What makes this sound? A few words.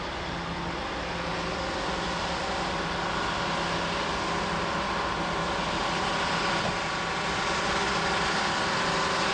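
truck engine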